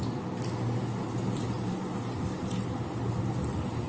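A steady low hum, with a few faint small clicks from hands working food on metal plates.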